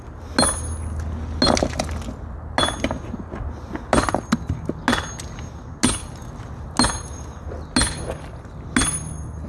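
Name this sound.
hammer and chisel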